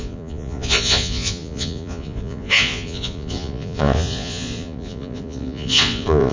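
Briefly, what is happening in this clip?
Outer leaves being snapped off a raw artichoke by hand: a series of sharp snaps and crackles at uneven intervals.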